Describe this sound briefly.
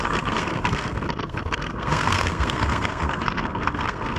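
Strong wind gusting over open moorland grass and buffeting the microphone, rising and falling in strength.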